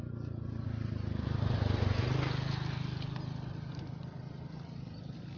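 Motorcycle engine passing close by, growing louder to a peak about one and a half to two and a half seconds in and then fading to a steady hum.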